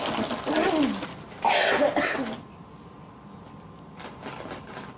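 A girl coughing, loudest in one harsh burst about two seconds in, after a second or so of wordless vocal sound.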